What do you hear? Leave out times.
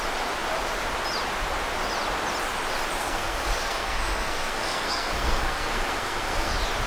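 Outdoor ambience of a snowy forest: a steady hiss and low rumble with faint bird chirps.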